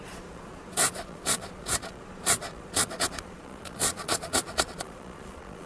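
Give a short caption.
A felting needle stabbing through wool tops into a foam felting pad.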